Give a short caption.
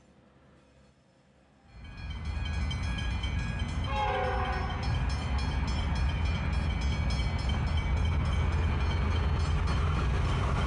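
Pair of SSR T class diesel-electric locomotives running light engine.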